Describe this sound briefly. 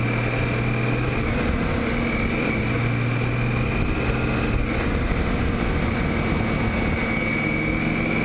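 Motorcycle engine running at road speed over a steady rush of wind and road noise. Its pitch holds steady.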